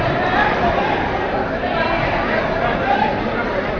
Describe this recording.
India, Maharashtra, Mumbai, Dadar, Railway station, hall, queue, crowd